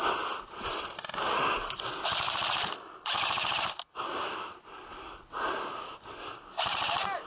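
Airsoft rifles firing in rapid full-auto bursts. Three loud bursts of about half a second each come near the middle and near the end, with fainter bursts in between.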